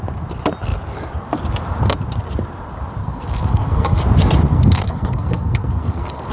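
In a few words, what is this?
cord handling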